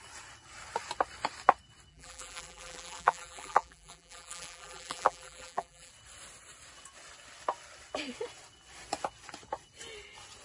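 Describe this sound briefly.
Plastic bag crinkling over a hand as it mixes and squeezes chopped leafy greens in a steel bowl.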